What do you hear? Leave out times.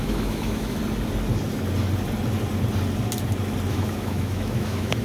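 Hot tub jets running: a steady low pump hum under churning, bubbling water.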